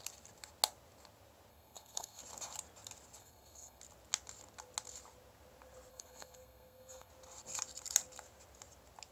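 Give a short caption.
Sheet of origami paper being folded and pinched into creases by hand: irregular soft crinkles and small crisp clicks.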